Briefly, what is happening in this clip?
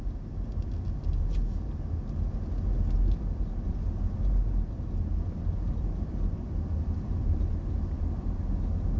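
A 5th-gen Toyota 4Runner driving slowly, heard from inside the cabin: a steady low rumble of engine and tyre noise.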